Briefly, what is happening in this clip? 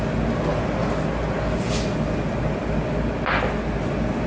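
Kitchen bowls and utensils being handled.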